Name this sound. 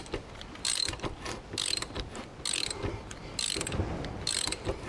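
ratchet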